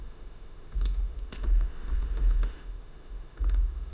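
Computer keyboard keys clicking at a desk: a quick run of clicks from about a second in to nearly three seconds, then a few more near the end, each with a low rumble beneath.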